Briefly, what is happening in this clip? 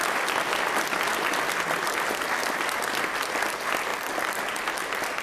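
Audience applauding.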